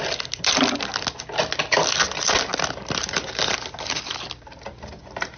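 Foil wrapper of a football trading-card pack being torn open and crumpled: irregular crinkling and crackling with a few sharper rips. It dies down to soft card handling near the end.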